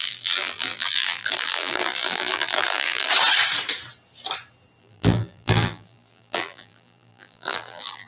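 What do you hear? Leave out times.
A cardboard tube of refrigerated crescent roll dough being opened.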